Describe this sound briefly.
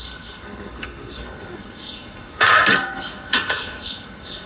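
Metal spoon clinking and scraping against glass jars and an enamel bowl as peach jam is scooped out, in scattered sharp clinks.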